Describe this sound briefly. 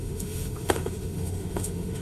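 Steady cabin hum of an Airbus A330neo with its Rolls-Royce Trent 7000 engines at idle as it rolls slowly onto the stand, with a constant drone running through it. Scattered sharp clicks and clinks from inside the cabin sound over the hum.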